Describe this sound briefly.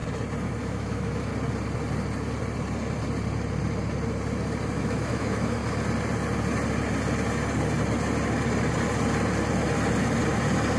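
Massey Ferguson MF 260 tractor's turbocharged diesel engine running steadily while it drives a reaper cutting wheat.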